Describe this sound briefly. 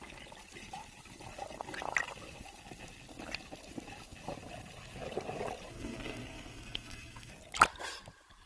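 Underwater sound heard through an action camera's housing: water sloshing and gurgling.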